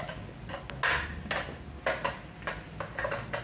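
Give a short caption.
Plastic pieces of a Trixie Flip Board dog puzzle clicking and knocking as a Yorkshire terrier noses at its cones and sliding lids to get at treats. Irregular light clicks.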